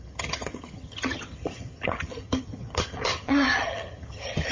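A scatter of small, sharp clicks and soft rustling noises close to the microphone, with a brief breathy swell about three and a half seconds in and again near the end.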